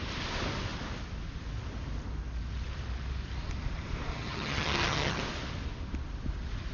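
Small waves washing up on a sandy beach, the surf swelling twice, about half a second in and again past the middle, with wind rumbling on the microphone.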